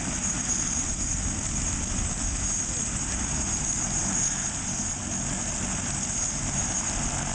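Single-engine turbine helicopter running on the ground with its main rotor turning: a steady high turbine whine over rushing rotor noise and a low rumble, unchanging throughout.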